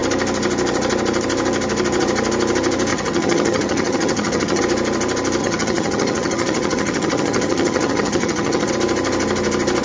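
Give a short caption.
Lapidary grinding machine running steadily, an agate being ground on its 80-grit wheel. The motor hum is steady, with a slow regular pulsing.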